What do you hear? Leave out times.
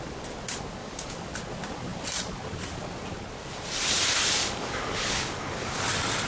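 Hand screwdriver driving small screws into pre-threaded holes in a wooden mounting bracket: a scattering of small clicks and creaks.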